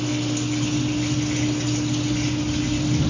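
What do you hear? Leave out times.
Water running steadily through an aquaponics swirl-filter bucket, with a steady low hum underneath.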